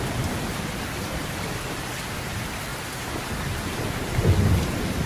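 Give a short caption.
Steady heavy rain pouring, with thunder rumbling low several times.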